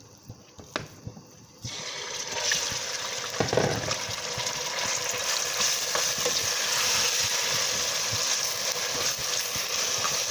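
Marinated minced meat dropped into hot oil in a steel pot, starting to sizzle suddenly about two seconds in and then frying steadily while stirred with a spatula.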